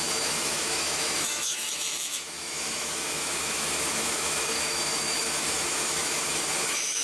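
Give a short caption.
Handheld rotary tool with a small abrasive cutoff wheel grinding through copper-clad circuit board, a continuous harsh grinding hiss.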